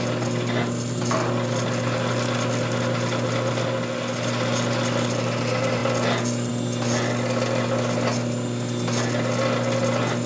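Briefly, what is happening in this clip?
Hydraulic forging press running: the pump motor's steady hum.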